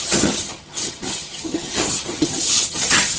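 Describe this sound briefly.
Large cardboard box being turned over and handled, its surfaces rubbing and scraping in irregular rustles, with a few light knocks.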